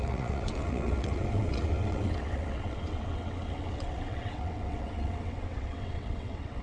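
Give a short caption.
Indian Railways WAG-9 electric locomotive running along the track, a rumble of wheels on rails with a steady hum.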